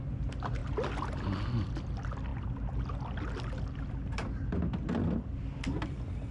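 Light clicks and knocks, then two loud thumps about four and a half seconds in, from a plastic fishing kayak and the gear on it, over a steady low hum.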